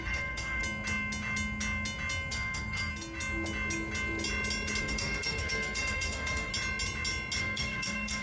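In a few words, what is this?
crossing bell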